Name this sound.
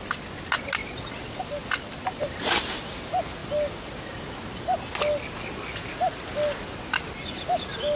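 fishing reel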